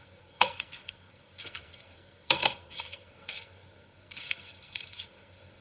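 Utensils clacking against a plate as fried snacks are served onto it: a few sharp clacks about a second apart, the loudest about two seconds in, then lighter taps.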